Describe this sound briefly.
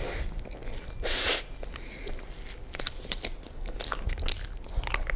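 Close-up eating sounds of someone spooning soft layered cake from a plastic container and chewing it: many short sharp mouth clicks and spoon taps.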